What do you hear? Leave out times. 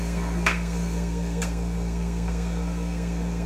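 Metal tongs clicking now and then against a wok as chicken pieces are turned over a gas flame, over a steady hum.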